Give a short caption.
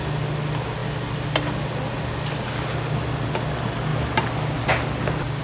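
Japchae of glass noodles and vegetables sizzling as it is stir-fried in a frying pan, with a wooden spatula knocking and scraping against the pan now and then.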